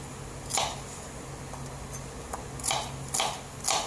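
Kitchen knife chopping a red onion on a cutting board: five sharp knife strikes on the board, irregularly spaced, the last three about half a second apart near the end.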